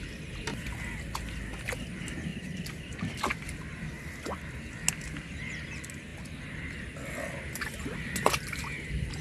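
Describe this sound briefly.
Water splashing and sloshing as a man wades and moves inside a bamboo-screen fish trap, with scattered sharp splashes and knocks against the trap and canoe.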